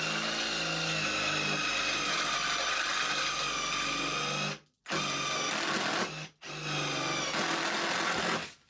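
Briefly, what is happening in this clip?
Ridgid Octane cordless impact driver spinning a hex-shank drill bit into steel square tube, not on its low-speed setting. It runs in a short burst.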